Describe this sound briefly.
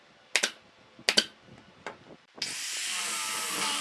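A wooden mallet knocking wooden filler pieces into the gaps of a log-slice tabletop.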